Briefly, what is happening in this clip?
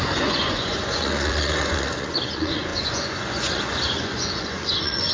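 Low, steady rumble of a heavy truck's engine out of sight.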